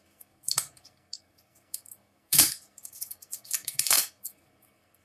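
The seal on a whisky bottle's neck being torn and picked off by hand: a few short, sharp crinkling and scraping noises, the loudest about two seconds in.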